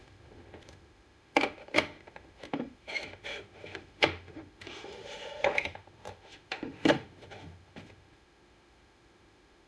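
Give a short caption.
Plastic marble-run track pieces and building blocks being handled and pressed onto studs, with irregular clacks and clicks.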